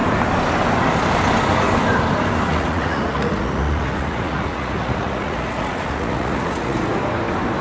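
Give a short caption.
City street ambience.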